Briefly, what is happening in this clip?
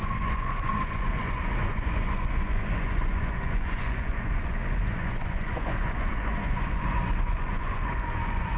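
Cabin noise of a car cruising on a concrete motorway: a steady engine hum under loud tyre and road rumble.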